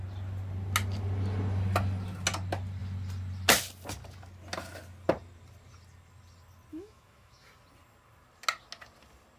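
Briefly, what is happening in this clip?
MEC shotshell reloading press worked by hand: irregular metallic clicks, clacks and knocks as the handle is pulled, the charge bar slid and hulls and plastic wads handled.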